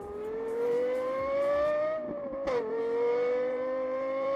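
Car engine accelerating hard. Its pitch climbs steadily, drops sharply at a gear change a little over halfway through, then climbs again.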